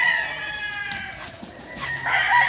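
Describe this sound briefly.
Several gamecock roosters crowing one after another, their crows overlapping.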